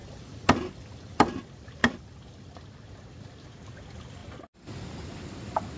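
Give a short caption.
Steady trickle of running water, with about a dozen sharp knocks over it.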